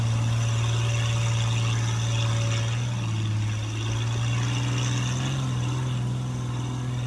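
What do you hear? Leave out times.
4x4 Jeep engine pulling steadily under load as it crawls an off-road trail.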